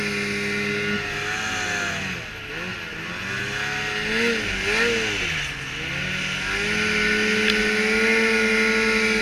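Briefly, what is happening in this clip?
Ski-Doo Rev XP 800R snowmobile's 800 cc two-stroke twin engine running under throttle.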